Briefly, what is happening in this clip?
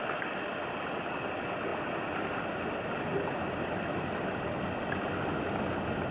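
Steady wash of river water along the bank, an even rushing without any clear engine note.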